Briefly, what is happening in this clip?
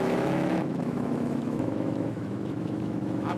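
Harley-Davidson touring motorcycle V-twin running at road speed, its note rising and falling with the throttle, with wind rushing over the microphone in spells.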